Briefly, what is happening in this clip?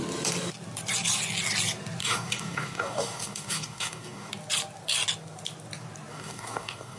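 A metal spoon stirring a thin groundnut, tomato and onion sauce in an aluminium pot, with repeated scrapes and clinks against the pot's sides.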